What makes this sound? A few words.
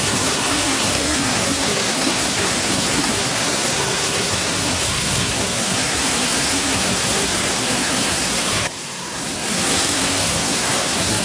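waterfall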